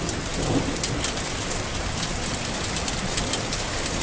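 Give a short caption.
Steady rain in a windy storm, with uneven low rumbling throughout.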